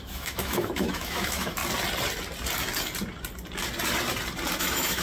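Plastic wrapping crinkling and rustling as a bagged package is handled and lifted out of a cardboard box, with small ticks and crackles, dying down near the end.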